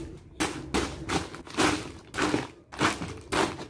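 Plastic sachet packets crinkling and rustling as handfuls are moved and dropped into a cardboard box, in a quick series of short irregular rustles.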